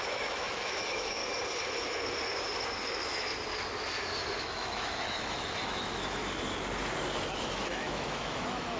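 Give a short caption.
Turbofan engines of a British Airways CityFlyer Embraer regional jet on landing approach, passing low.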